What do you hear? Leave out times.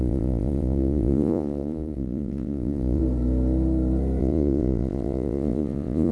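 Sport motorcycle's engine through a Yakuza aftermarket exhaust, being revved in several sharp blips, steady between them.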